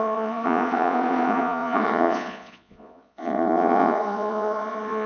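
First-calf heifer bellowing in labour as her calf is pulled out by hand: two long, loud, steady moans, the first ending about one and a half seconds in and the second starting about a second later.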